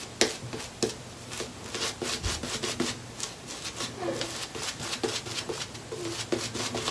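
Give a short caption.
Shaving brush worked over a lathered face.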